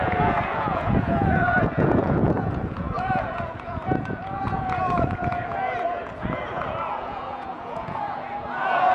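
Shouting voices during open play at an outdoor football match, heard pitchside: a loud shout at the start, scattered calls in the middle, and another loud shout near the end.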